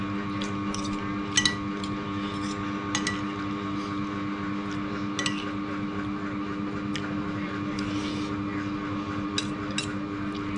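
Metal spoon and fork clinking and scraping against a plate in several sharp, spread-out clinks, over a steady hum.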